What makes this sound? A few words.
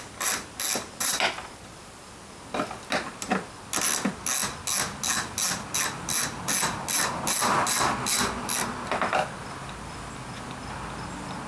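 ratchet wrench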